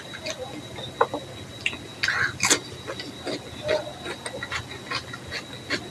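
Close-up eating sounds: irregular small wet clicks and smacks from chewing and from fingers gathering curry and rice off the plate, busiest about two to two and a half seconds in.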